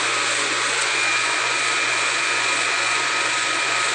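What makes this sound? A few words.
room noise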